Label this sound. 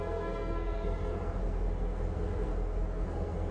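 train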